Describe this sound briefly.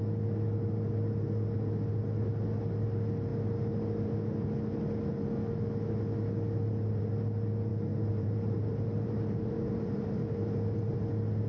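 Steady drone of a turboprop airliner's engines and propellers, heard inside the passenger cabin: a low, even hum with a few fixed tones over a constant rush of air.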